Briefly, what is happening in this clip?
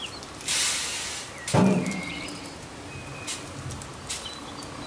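Small birds chirping in the background, with handling sounds from shaping dough on a cling-film-covered board.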